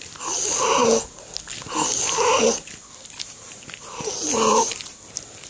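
Small dog growling three times over its chewing bone, each growl lasting well under a second, about one and a half to two and a half seconds apart.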